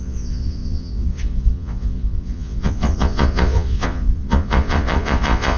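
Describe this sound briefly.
Plastic stretch film crackling as it is pulled off the roll and wound tight around the wooden poles of a tipi frame.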